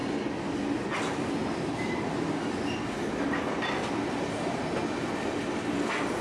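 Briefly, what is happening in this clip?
Freight cars rolling steadily past on a steel girder railway bridge: steel wheels clicking over rail joints, with a few faint brief wheel squeals.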